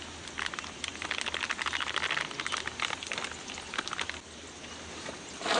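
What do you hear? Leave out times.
Corn fritters frying in hot oil, with dense, irregular crackling and spitting.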